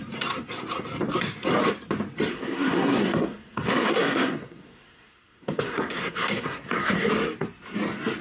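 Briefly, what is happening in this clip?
Irregular clattering, scraping and rubbing of plastic and metal parts as a homemade PVC dust shroud is handled and fitted onto an angle grinder.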